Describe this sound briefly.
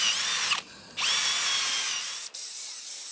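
Cordless drill boring holes into a hardwood log: two bursts of the motor whining up to speed and winding down.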